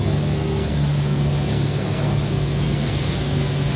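Diesel engine of a large steel cargo barge running with a steady low drone as it pushes upstream, over a hiss of moving water and wind.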